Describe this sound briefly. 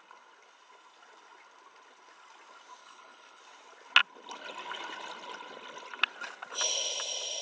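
Scuba diver breathing through a regulator underwater.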